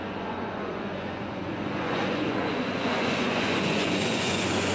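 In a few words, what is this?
airplane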